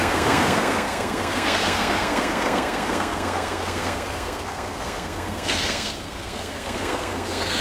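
Open-water sea ambience: waves washing and wind rushing, swelling into several louder whooshes, over a low steady hum.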